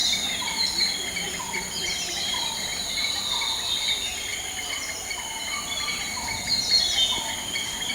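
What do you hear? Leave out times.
Birds chirping and twittering in bursts over a steady, high-pitched insect drone.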